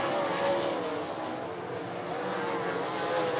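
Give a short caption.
Several sprint car engines running hard around the track, their pitch rising and falling as the cars go through the turns and pass.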